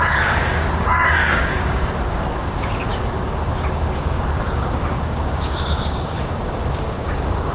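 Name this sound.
crow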